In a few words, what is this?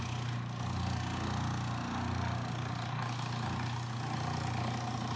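food processor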